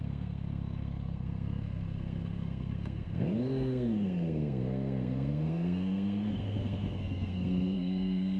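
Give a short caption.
Triumph Street Triple 675R's three-cylinder engine through an Akrapovic exhaust, dropping to a steady idle while stopped.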